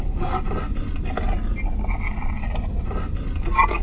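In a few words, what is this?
scrape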